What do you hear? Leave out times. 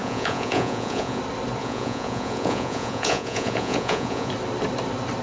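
A handful of sharp, scattered clicks and taps from a metal hook tool and small metal and plastic parts in a GAF Super 8 projector's exposed belt-and-pulley mechanism, as a tension spring is hooked back on by hand.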